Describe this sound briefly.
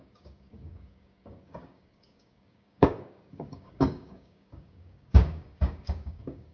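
Scattered knocks and clunks of a plastic blender jar and glass jars being handled and set down on a kitchen counter.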